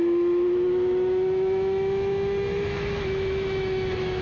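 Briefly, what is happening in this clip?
Racing sportbike engine at high revs, heard from on board over wind rush, its note rising and falling as the rider accelerates out of and brakes into corners.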